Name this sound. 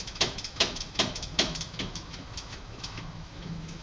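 clicking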